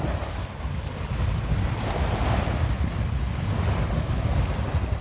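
Small waves washing onto a sandy beach, the wash swelling and fading every few seconds, over a steady low rumble of wind on the microphone.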